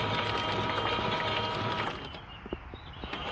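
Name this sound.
toy washing machine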